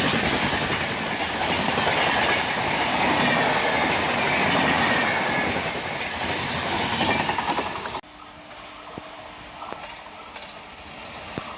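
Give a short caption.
Passenger express train approaching and passing close at speed, its coaches' wheels running over the rails with a repeating clatter as the bogies pass.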